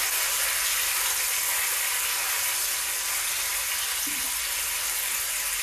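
Paneer cubes frying in oil in a pan, a steady sizzle, while a metal spoon gently stirs them.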